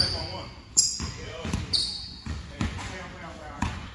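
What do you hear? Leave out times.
Basketball bouncing on a hardwood gym floor, in repeated thuds, with short high sneaker squeaks and players' voices in the background.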